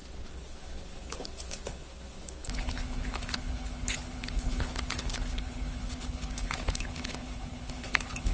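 Wooden chopsticks clicking and scraping in a glass bowl of vegetables, and paper cups being handled as seasoning powder is tipped over the salad: a run of small sharp clicks and taps. A steady low hum comes in about a third of the way through.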